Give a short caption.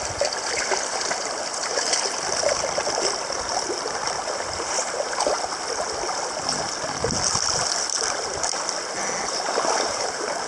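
Steady rush of a rocky mountain stream.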